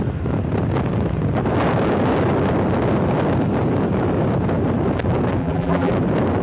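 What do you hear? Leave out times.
Loud, steady wind rush buffeting the microphone of a camera riding on a moving motorbike.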